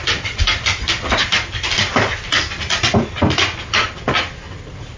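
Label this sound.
wooden board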